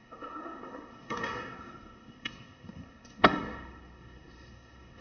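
Hand work on organ parts during a restoration: two short scraping sounds, a few light clicks, then a sharp knock about three and a half seconds in that rings out briefly.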